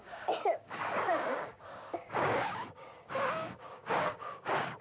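A man blowing on a toddler's sore foot in a series of about five short puffs of breath, roughly one a second, with a few brief voice sounds near the start.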